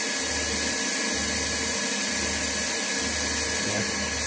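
Steady hiss and hum of a heat exchanger service module's hot-water circulating pump running, pushing water through the unit at about 3 litres per minute. Under it, a low hum switches on and off about once a second.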